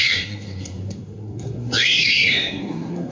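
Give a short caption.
Cockatiel squawking.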